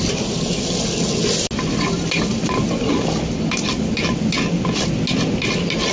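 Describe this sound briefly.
A ladle stirring and scraping through rice in a clay pot over a wood fire, over a steady sizzle of the food cooking.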